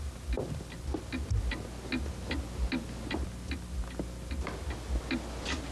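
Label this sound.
clock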